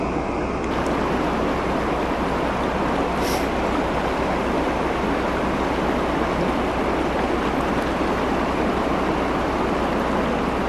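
Shallow, fast mountain river rushing steadily over a gravel bed, with a low steady hum underneath.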